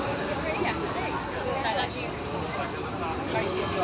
Soundscapes > Urban
Recorded on an iPhone SE.